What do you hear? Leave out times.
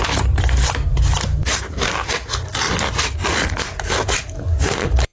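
Paper and plastic wrapping crinkling and rustling under the hands as paper blind bags are handled and opened close to the microphone, a dense run of crackles broken by two brief silences.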